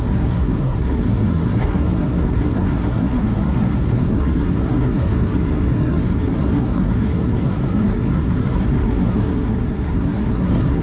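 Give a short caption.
Inside the cabin of a Boeing 737 MAX 8 during touchdown and landing roll.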